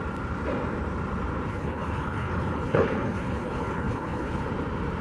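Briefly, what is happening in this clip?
Steady rumble of engines and road traffic around a steel-frame construction site, with a faint steady whine and a few brief knocks.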